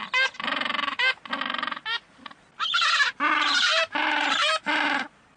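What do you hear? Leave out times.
Birds calling: runs of repeated calls, each with several overtones and a slight downward bend, in bursts with short breaks.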